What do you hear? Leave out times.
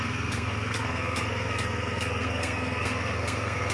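An engine running steadily at an even speed.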